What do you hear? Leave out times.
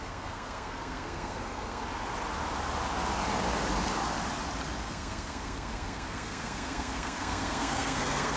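Street traffic: several cars and a van driving past one after another, each one swelling and fading.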